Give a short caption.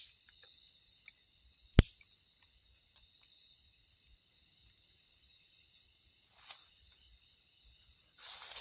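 Night insects chirp steadily in a high chorus, with short trains of pulsed chirps repeating.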